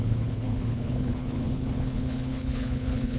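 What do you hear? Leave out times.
Small camera drone's electric motors and propellers whirring in flight, the pitch of the hum shifting up and down as it manoeuvres, with a high whine above it.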